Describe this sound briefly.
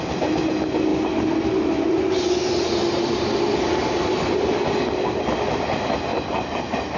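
A JNR 113-series electric train pulling away and accelerating. The hum of its MT54 traction motors rises in pitch in steps, and the wheels click rhythmically over the rail joints.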